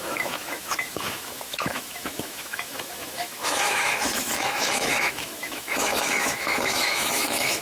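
Close-up eating sounds of jjajang noodles being eaten with chopsticks: small clicks and soft chewing, then two longer noisy stretches of eating, about three and about five and a half seconds in.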